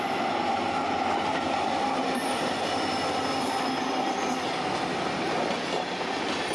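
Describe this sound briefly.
EMD diesel locomotive hauling a passenger train past at speed.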